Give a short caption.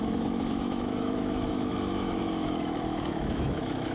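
Enduro dirt bike engine revving up and down continuously, its pitch rising and falling again and again with the throttle, heard close up from on the bike.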